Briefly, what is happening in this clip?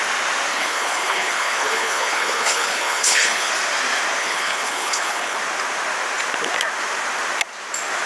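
A zip line trolley running out along the steel cable.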